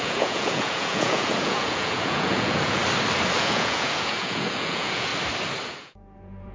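Heavy ocean surf breaking and washing up the shore, with wind buffeting the microphone. The surf cuts off abruptly about five and a half seconds in.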